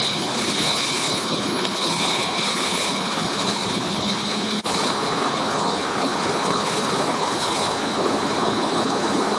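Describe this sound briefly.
Twin-turbine Airbus EC145 helicopter running on the ground: a steady high turbine whine over an even rushing noise, without change in pitch.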